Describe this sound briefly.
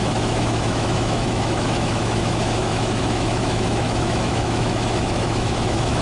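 Large farm diesel engines of a harvester and a John Deere tractor running steadily at working speed: a deep, even drone.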